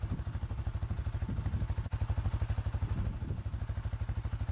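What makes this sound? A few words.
engine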